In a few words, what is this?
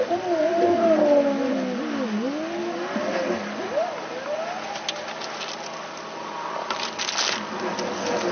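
plastic bag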